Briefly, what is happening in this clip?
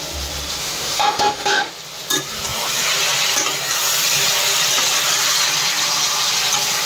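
Mixed vegetables (potato and okra) frying in oil in a steel kadai with a steady sizzle.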